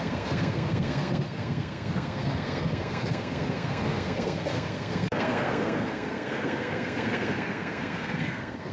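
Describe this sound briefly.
Passenger train running at speed, heard from an open coach doorway: a steady rush of wheel, rail and wind noise, with the wheels clattering over rail joints.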